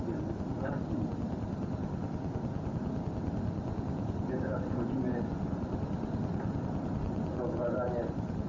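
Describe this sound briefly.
Indistinct, muffled speech on an old cassette-tape recording, half-buried under a steady low rumble.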